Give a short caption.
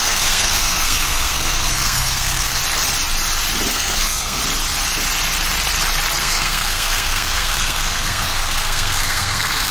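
Chicken and potato curry sizzling steadily as it fries in a metal kadai while it is stirred, over a steady low hum.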